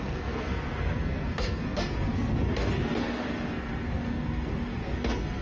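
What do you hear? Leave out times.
JR Shikoku 8000-series limited-express electric train in Anpanman livery rolling slowly past, its wheels clacking unevenly over rail joints over a steady rumble.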